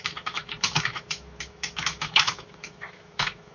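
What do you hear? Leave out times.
Typing on a computer keyboard: faint, irregular runs of key clicks with short pauses between them.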